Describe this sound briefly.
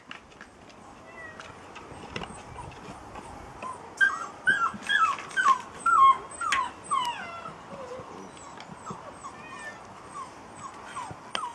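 Young puppies yipping and whining in short, high calls.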